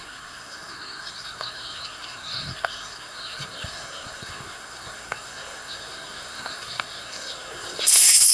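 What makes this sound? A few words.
fishing reel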